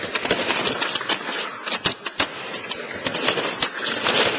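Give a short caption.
Skateboard wheels rolling on a plywood mini ramp.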